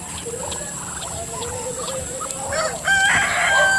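A rooster crowing: one loud, long, steady-pitched call starting about three seconds in.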